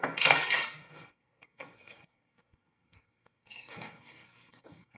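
Metal kitchenware clattering as it is handled on a table: a loud clatter in the first second, a few softer knocks about two seconds in, and a quieter scraping sound near the end.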